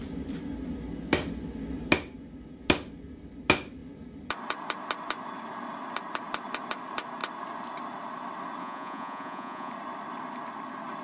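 Hammer striking hot steel rebar over a steel bending jig: four heavy blows with ringing, about one a second. Then a steady hum with a quick run of lighter, sharper taps.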